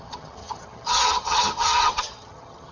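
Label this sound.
hand saw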